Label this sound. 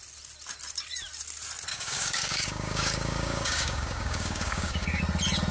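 motorcycle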